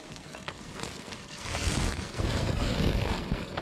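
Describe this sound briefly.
Woven plastic sacks rustling and being pushed about.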